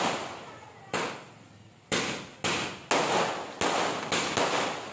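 Fireworks going off in a quick series of sharp bangs, about eight in five seconds, each one fading out over a fraction of a second.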